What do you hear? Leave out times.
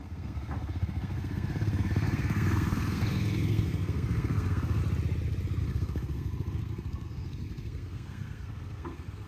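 Motorcycle engines running and revving.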